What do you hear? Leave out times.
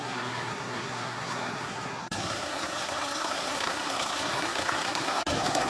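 IMT 542 tractor's diesel engine running steadily, hitched to a SIP Tornado 40 corn picker.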